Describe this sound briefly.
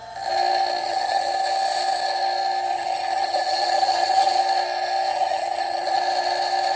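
Bench grinder running.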